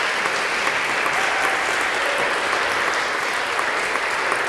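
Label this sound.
audience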